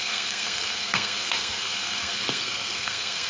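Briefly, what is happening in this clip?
Minced chicken and onion sizzling steadily in a frying pan.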